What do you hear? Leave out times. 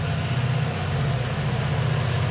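Diesel locomotive engine working under load, a low steady engine note that grows gradually louder.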